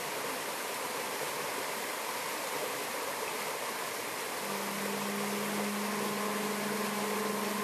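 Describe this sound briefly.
Stream rushing over rocks, a steady wash of water.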